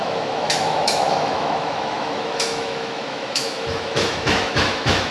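Caulking gun being worked at a wall box. A few sharp clicks come first; then, from about three and a half seconds in, a run of even clacks about three a second as the trigger is pumped to push out caulk. A steady hum sits underneath.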